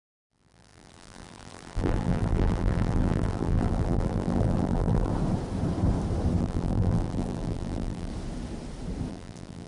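Rolling thunder: a low rumble swells and breaks in loudly about one and a half seconds in, with sharper claps within it, then rolls on and slowly fades away toward the end.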